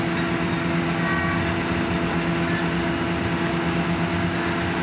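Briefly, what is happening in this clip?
Hino AK8 coach bus cruising at steady speed, heard from the driver's cab: a steady diesel engine drone at an even pitch, mixed with tyre and road noise.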